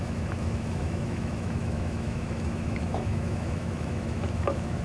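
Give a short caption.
Shabu-shabu broth bubbling in its pot over a steady low hum, with occasional light clicks of utensils.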